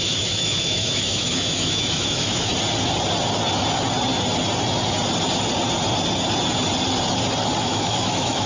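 Fighter jet engines running, heard from inside the cockpit: a steady high whine over a low rumble, growing slightly louder about two seconds in.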